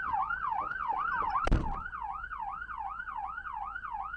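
Police car siren in a fast yelp, rising and falling about four times a second, with a single sharp thump a little under two seconds in.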